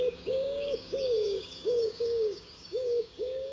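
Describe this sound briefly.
Pigeons cooing.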